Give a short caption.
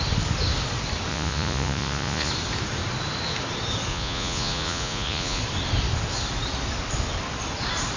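Woodland ambience with frequent short, high chirping calls.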